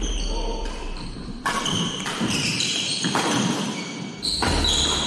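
Doubles badminton rally: several sharp racket strikes on the shuttlecock, with footsteps and short high squeaks of shoes on the wooden court floor.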